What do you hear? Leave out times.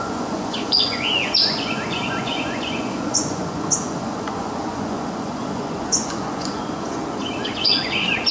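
Wild birds calling over a steady outdoor background hiss.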